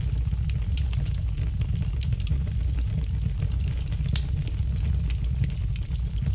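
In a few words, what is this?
rumble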